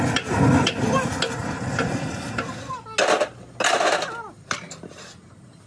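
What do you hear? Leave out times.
Metal workshop noise.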